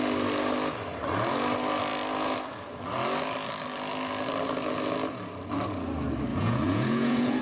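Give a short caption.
Mega truck engine running hard under load while plowing through a mud pit, holding a steady high pitch.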